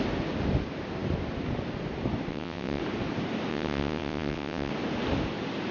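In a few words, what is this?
ocean surf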